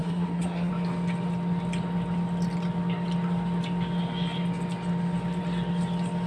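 A steady low hum, with faint scattered clicks and smacks of eating and chewing.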